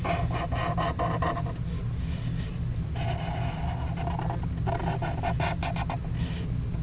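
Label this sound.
marker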